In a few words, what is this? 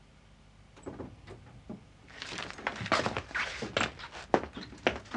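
handling noise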